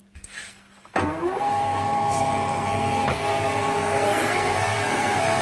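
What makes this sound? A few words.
printer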